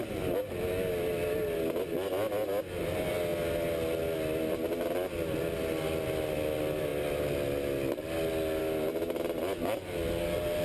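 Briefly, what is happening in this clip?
1986 Honda ATC250R three-wheeler's two-stroke single-cylinder engine being ridden hard, its pitch climbing and dropping again and again with throttle and gear changes. It runs well.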